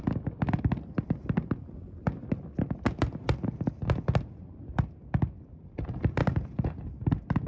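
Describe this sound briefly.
Big fireworks display.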